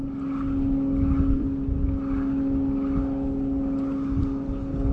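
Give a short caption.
An engine idling steadily at one unchanging pitch.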